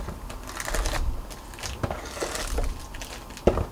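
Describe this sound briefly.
Foil trading-card packs (2023 Panini Prizm football hobby packs) being torn open by hand, faint crinkling and tearing of the wrappers with many short, sharp rustles as the cards are pulled out and handled.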